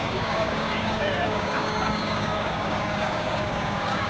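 Parked fire engine's engine running at a steady idle, a low drone throughout, with indistinct voices over it.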